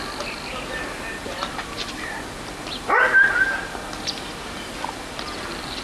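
A small dog barks twice in quick succession about two and a half seconds in, a short pitched call that rises sharply and then levels off.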